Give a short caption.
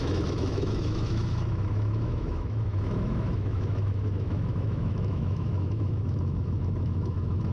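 Wingless sprint car V8 engine running at a steady low pitch.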